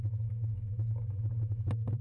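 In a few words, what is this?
ferry engine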